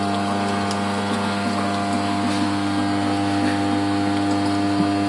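A steady electrical appliance hum, a few held tones, switching on abruptly at the start, with a few faint metallic clicks near the end as a foil coffee capsule is pried open with a small metal tool.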